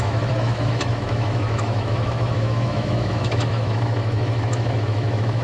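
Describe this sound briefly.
Stock Suzuki GSX-S150's single-cylinder engine on its standard exhaust, heard from the rider's seat, running steadily at low revs as the bike rolls to a stop and idles.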